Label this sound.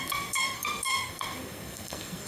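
squeaky toy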